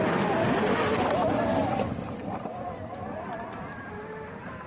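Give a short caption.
Fat-tire bicycle passing close through snow.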